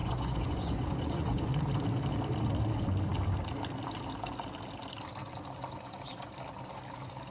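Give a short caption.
A thin stream of hot liquid from a steam wax melter's spout pouring into a stainless steel bowl, splashing and frothing on the surface. The outflow is changing from honey water to molten beeswax.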